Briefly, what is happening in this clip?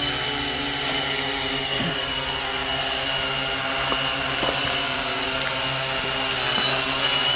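Hexacopter's six electric motors and propellers running with a steady whine.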